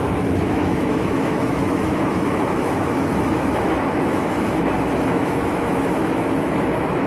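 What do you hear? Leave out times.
Inside a moving MTR M-Train (Metro-Cammell electric multiple unit) carriage: steady running rumble of wheels on rail and the train's motors.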